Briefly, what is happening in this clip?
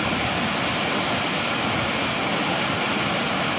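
Shallow mountain creek rushing over rocks: a steady, even rush of water.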